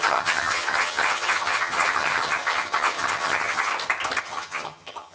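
A roomful of seated people applauding, the dense clapping dying away near the end.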